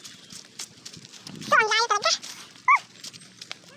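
A dog barking: a longer call about two seconds in, then a short yelp about a second later.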